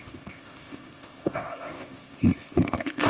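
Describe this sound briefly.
Handling noise from a camera phone and soft fabric.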